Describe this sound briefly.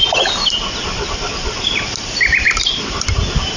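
Outdoor pond-side ambience: birds chirping in the background, with many scattered sharp clicks and a few patches of low rumble, such as wind or handling on the microphone.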